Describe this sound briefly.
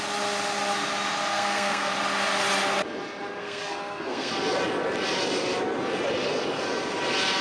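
Claas Jaguar 840 forage harvester working under load while picking up and chopping grass, its engine and cutterhead a steady drone with several engine tones, mixed with a Massey Ferguson tractor running alongside.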